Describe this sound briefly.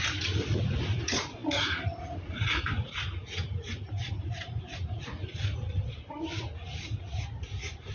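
Scissors cutting through several layers of folded fabric.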